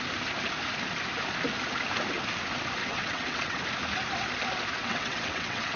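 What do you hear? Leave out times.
Steady rush of running water.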